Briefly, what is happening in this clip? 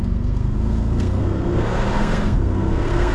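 Mercedes-AMG G63's twin-turbo V8 pulling hard under acceleration, its note climbing in pitch over a heavy low rumble.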